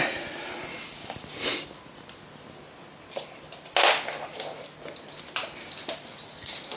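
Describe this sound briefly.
Raccoon dog sniffing and shuffling about on a wooden floor: scattered rustles, scuffs and clicks.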